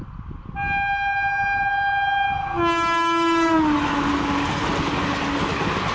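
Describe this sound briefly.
WAP4 electric locomotive sounding its horn in three blasts, the last one dropping in pitch as it passes.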